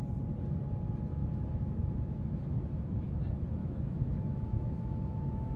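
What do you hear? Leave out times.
Shanghai Maglev Transrapid train running at speed, heard from inside the carriage as a steady low rumble, with a faint whine that rises slowly in pitch.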